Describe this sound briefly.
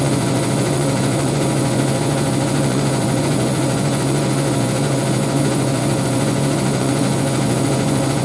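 Siemens Siwamat IQ 716 washing machine running with a steady, even motor hum and a light regular pulsing.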